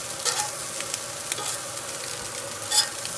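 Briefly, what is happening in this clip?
Carne asada and cheese-topped corn tortillas sizzling steadily on a steel flat-top griddle, while a metal spatula scrapes and taps on the griddle as chopped meat is laid onto the tortillas.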